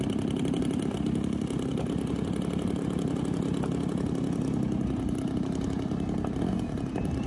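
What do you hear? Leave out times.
Engine of a large-scale RC aerobatic airplane running on the runway.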